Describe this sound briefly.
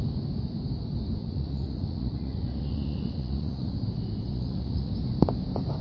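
Outdoor evening ambience by a creek: a steady low rumble under a steady high hum, with a few faint bird chirps.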